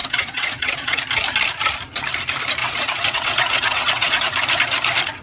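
Wire balloon whisk beating egg and buttermilk in a stainless steel bowl: rapid, even whisking strokes with a brief break about two seconds in, stopping just before the end.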